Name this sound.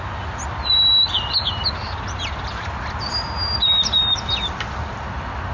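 songbird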